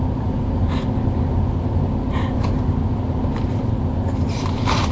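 Steady low hum and rumble of a webcam's built-in microphone in a quiet room, with a few faint rustles and clicks of hair and hands moving close to it.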